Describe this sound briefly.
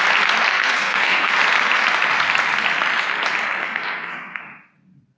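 Audience applauding in a large hall.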